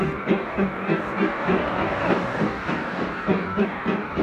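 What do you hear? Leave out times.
Japanese National Railways Class C11 steam tank locomotive No. 325 working toward the listener, its exhaust beating in a fast, even rhythm that grows louder as it approaches, with hissing steam.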